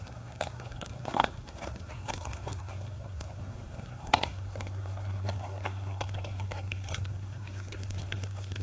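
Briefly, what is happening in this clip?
Boxer-mix dogs chewing and crunching raw salmon heads, with irregular wet bites and bone crunches.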